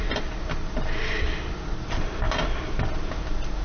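Light scattered taps and clicks, with a soft rustle about a second in, as a block of polymer clay is pressed and shaped by hand on the work surface.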